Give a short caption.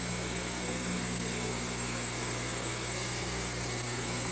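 Steady electrical hum and hiss with no programme sound, the background noise of an analog video-tape transfer.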